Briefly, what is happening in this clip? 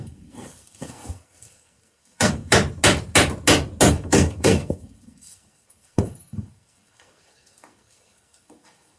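Hammer driving nails into a wooden boat plank: a quick run of about five blows.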